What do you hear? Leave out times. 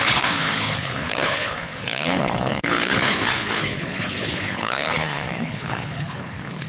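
Motocross bike engines revving hard and easing off over and over as the riders work the throttle through the jumps, the pitch rising and falling, with several sharp clicks along the way.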